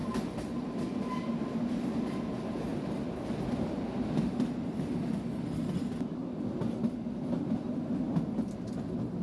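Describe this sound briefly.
Narrow-gauge Kalka–Shimla train running, heard from inside a coach by an open window: a steady rolling rumble with light clacking of the wheels on the rails.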